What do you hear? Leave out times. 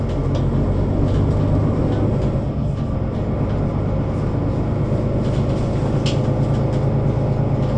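Mercedes-Benz O 530 Citaro Facelift city bus under way, its diesel engine running steadily.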